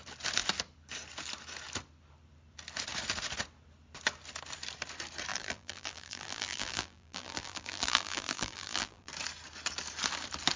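Aluminium foil crinkling and rustling in irregular bursts, with short pauses, as a foil parcel of baked fish is pulled open.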